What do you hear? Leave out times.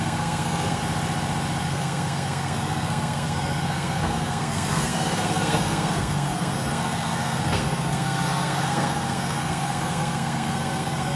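Komatsu D155AX-6 crawler dozer's diesel engine running.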